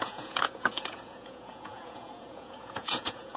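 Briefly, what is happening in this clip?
Irregular clicks and taps of a serving utensil against a disposable aluminium foil pan and bowl as meat sauce is scooped in and spread, with a faint steady hum underneath.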